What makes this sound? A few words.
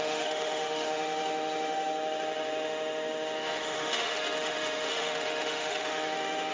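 chip crusher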